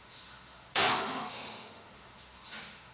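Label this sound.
hammer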